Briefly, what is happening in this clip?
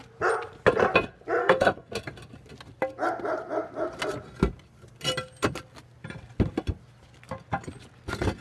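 Flat concrete roof tiles clacking and scraping against each other as they are picked up, stacked and set down, in quick clusters of sharp knocks, some with a short ringing tone.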